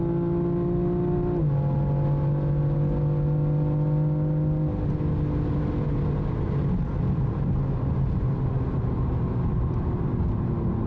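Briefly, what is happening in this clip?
BMW M4 Competition's twin-turbo straight-six accelerating hard, heard inside the cabin.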